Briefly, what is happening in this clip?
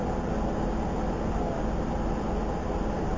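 Steady interior hum of a New Flyer C40LFR transit bus standing at idle, its Cummins C Gas Plus compressed-natural-gas inline-six engine running evenly at a constant level.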